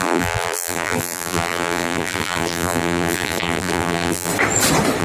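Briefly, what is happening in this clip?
Pages of a wallpaper sample book being turned one after another by hand. The thick wallpaper sheets rustle and flap with a run of short crackles.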